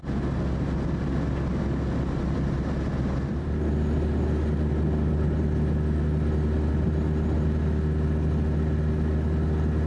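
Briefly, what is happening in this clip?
Car engine and road noise heard from inside the moving cabin: a steady low drone that jumps to a new pitch suddenly a few times.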